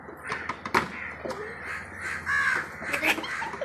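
A few harsh bird calls, with a sharp knock about a second in.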